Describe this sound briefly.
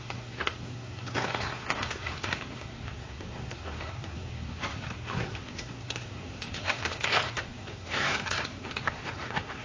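Onion and curry powder frying in an aluminium pot, with a spoon stirring and scraping against the pot in irregular bursts.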